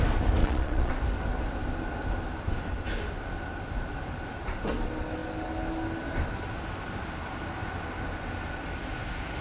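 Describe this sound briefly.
Interior running noise of an Esslingen GT4 articulated tram on metre-gauge track.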